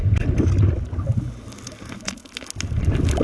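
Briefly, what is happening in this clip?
Scuba regulator exhaust bubbles heard underwater.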